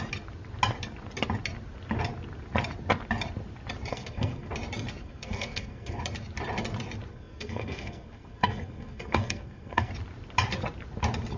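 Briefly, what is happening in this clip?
Wire whisk stirring thick blue corn mush in a stainless steel saucepan, its metal wires clicking and scraping against the pan in a steady rhythm.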